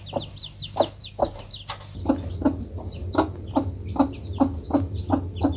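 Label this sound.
chicken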